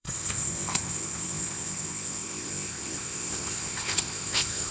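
Steady low engine-like hum, as of an idling motor, under a constant background hiss, with a few faint ticks; the sound drops out for a moment at the very start.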